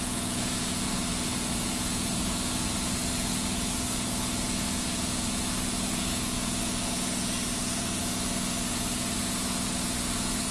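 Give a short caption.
Paint spray rig running: a steady machine hum from the air supply under the hiss of the spray gun.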